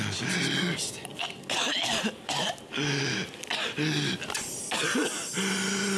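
A man coughing and groaning in pain: a string of short, strained voiced sounds broken by harsh coughs, with brief pauses between them.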